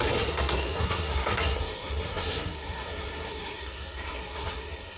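Container wagons of an intermodal freight train rolling away, their wheels clicking over rail joints over a heavy low rumble. The rumble fades steadily after about two seconds as the train recedes.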